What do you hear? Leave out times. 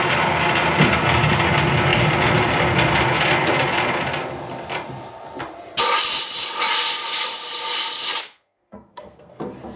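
Harrison lathe running under power on a spring cut of a screw thread, with a steady geared whine.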